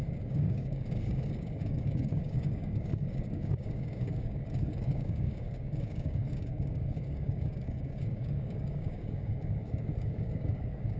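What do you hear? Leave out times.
Piper PA-28 Cherokee's piston engine and propeller running, heard in the cockpit as the plane rolls across grass after landing.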